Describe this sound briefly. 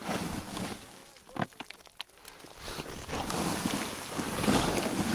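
Rough scuffling and rattling of loose shale being disturbed.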